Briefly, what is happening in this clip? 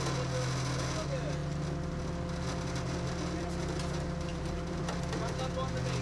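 A fishing boat's engine and hydraulic gurdies run with a steady low drone and constant hum tones.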